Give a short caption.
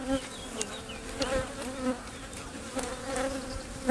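Honeybees swarming around the hive, a steady, slightly wavering buzz. A few sharp knocks come from bricks and wood being handled.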